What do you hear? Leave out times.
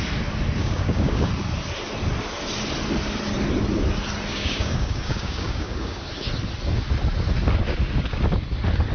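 Wind buffeting a moving camera's microphone at speed, with the snowboard sliding and scraping over snow.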